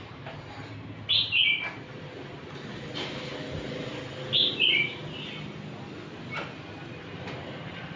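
A bird calling twice, about three seconds apart; each call is short and high and steps down in pitch over two or three notes. Between the calls a low rumble swells and fades.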